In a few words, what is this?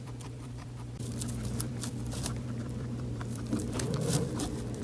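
guinea pig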